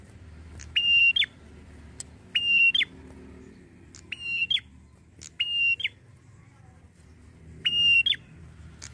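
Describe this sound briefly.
A red-headed tailorbird, the ashy tailorbird, calling.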